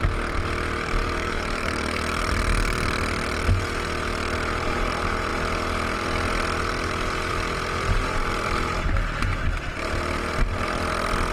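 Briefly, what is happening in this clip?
Baja Warrior mini bike's 225cc single-cylinder four-stroke engine, governor removed, running under riding load.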